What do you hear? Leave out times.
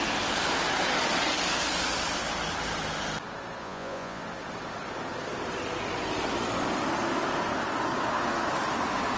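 Road traffic on a wet street: vehicles passing close with tyres hissing on the wet asphalt, among them articulated trolleybuses. The noise swells and fades as each vehicle passes.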